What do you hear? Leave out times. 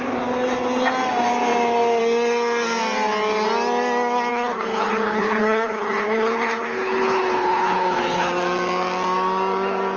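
Several racing snowmobiles' two-stroke engines running at high revs together, each at its own pitch.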